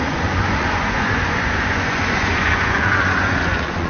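Steady outdoor city background noise with a low traffic rumble.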